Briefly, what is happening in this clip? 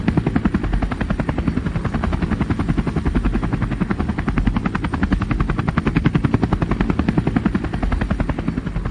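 Helicopter rotor beating fast and evenly, with a thin high whine above it.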